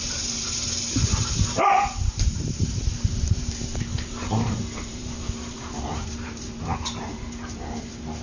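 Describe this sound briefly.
Two dogs play-fighting.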